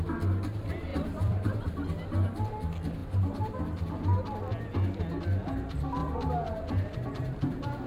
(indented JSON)
{
  "title": "Old Town Square, Praha, Czechia - (96 BI) Jazz band",
  "date": "2017-01-29 11:50:00",
  "description": "Binaural recording of a jazz band on an Old Town square.\nRecorded with Soundman OKM + Zoom H2n",
  "latitude": "50.09",
  "longitude": "14.42",
  "altitude": "204",
  "timezone": "Europe/Prague"
}